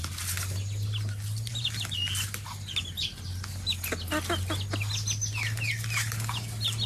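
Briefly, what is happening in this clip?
Junglefowl in a pen clucking softly in short, scattered calls.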